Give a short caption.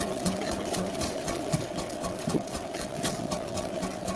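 Mietz & Weiss two-stroke stationary oil engine running at a steady speed with a regular, quick beat.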